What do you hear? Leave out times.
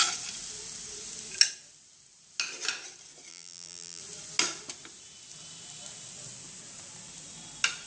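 A spatula scraping through cooked rice and knocking against a non-stick frying pan and a plastic plate as the rice is scooped out. There are several sharp knocks at irregular intervals.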